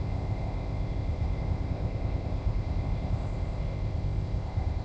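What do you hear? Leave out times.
Jet airliner engines running steadily, a constant low rumble with a thin high whine over it.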